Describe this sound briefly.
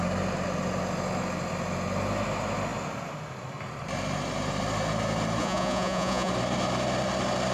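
JCB backhoe loader's diesel engine running steadily at working speed.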